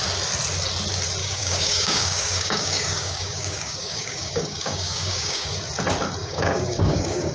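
Water poured into a hot pan of fried chicken and browned curry masala, hissing and bubbling steadily, while a wooden spatula stirs it with a few knocks against the pan, the loudest knock about six and a half seconds in.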